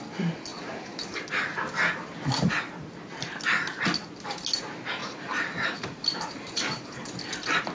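A large dog making short, irregular breathy huffs and snuffles during rough play-wrestling.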